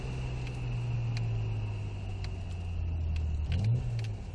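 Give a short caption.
Nissan RB26DETT twin-turbo straight-six, heard from inside the cabin. It runs steadily at low revs.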